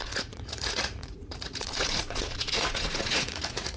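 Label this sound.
card wrapper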